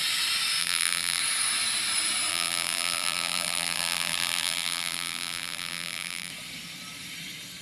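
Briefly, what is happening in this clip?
De Havilland Canada DHC-6 Twin Otter's two turboprop engines running as it taxis past.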